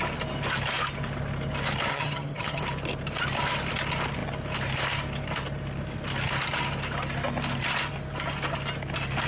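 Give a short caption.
A tractor engine running steadily while a tractor-mounted sensor-arm vineyard hoe with a three-disc attachment cuts through the soil, its discs and frame giving a constant irregular clatter of clicks and knocks.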